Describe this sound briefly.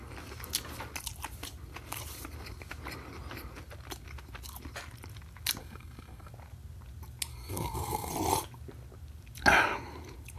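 Close-miked chewing, with many small crunches and clicks.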